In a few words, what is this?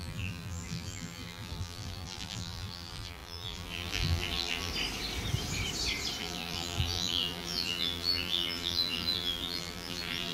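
bird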